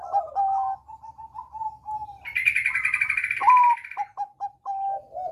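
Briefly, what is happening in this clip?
Zebra dove (perkutut) cooing.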